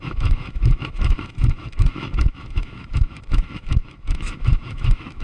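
Jogging: footfalls and the bouncing of a body-worn action camera give a heavy thud about two and a half times a second, with a steady rustle over it.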